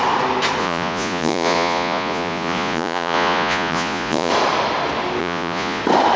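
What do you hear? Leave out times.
Tennis rally.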